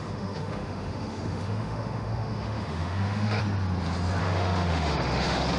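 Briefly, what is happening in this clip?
Roadside traffic: a steady low engine hum.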